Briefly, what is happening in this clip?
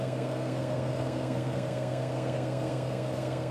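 Columbia 350's six-cylinder Continental IO-550 engine and propeller droning steadily in cruise flight, heard inside the cabin.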